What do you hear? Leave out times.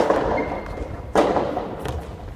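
Soft tennis rally.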